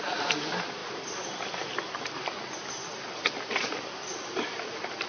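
Forest ambience: a short high note repeats about every second and a half, with scattered clicks and a brief squeak right at the start.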